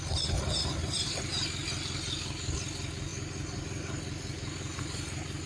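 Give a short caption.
Steady low outdoor rumble.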